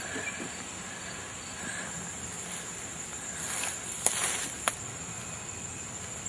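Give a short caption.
Outdoor ambience dominated by a steady, high-pitched insect drone, with faint short chirps.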